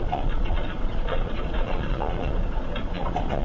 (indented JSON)
{
  "title": "Utena, Lithuania half abandoned building fence",
  "date": "2021-09-12 15:50:00",
  "description": "Industrial zone. Half abandoned warehouse. Metallic fence, contact microphones.",
  "latitude": "55.50",
  "longitude": "25.64",
  "altitude": "130",
  "timezone": "Europe/Vilnius"
}